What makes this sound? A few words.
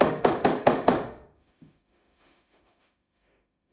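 hammer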